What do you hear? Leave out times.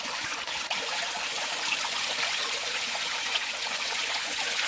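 Small creek water trickling and splashing over a tree root into a shallow pool.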